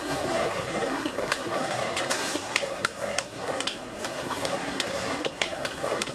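Metal spatula clanking and scraping against a steel wok as pad thai is stir-fried and tossed, with irregular sharp clinks about two a second. A steady rush of the gas wok burner and frying food runs underneath.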